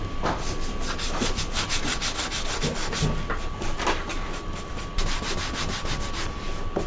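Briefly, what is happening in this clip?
Sandpaper rubbing over the cut edges of a stack of leather belt blanks held in a wooden jig, in quick back-and-forth strokes that smooth the edges.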